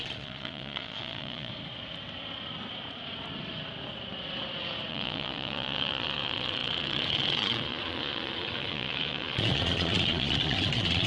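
Light propeller aircraft engine droning overhead, its pitch slowly falling as it passes. Almost nine and a half seconds in, this gives way abruptly to the louder, rougher sound of hot rod engines idling.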